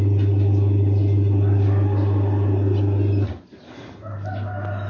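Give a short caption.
Pelung rooster crowing with long, drawn-out steady-pitched crows, the breed's distinctive extended crow.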